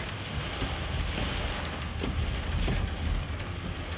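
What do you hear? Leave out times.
Heavy rain hitting a moving car's windshield and roof, heard from inside the cabin: a steady hiss over a low road rumble.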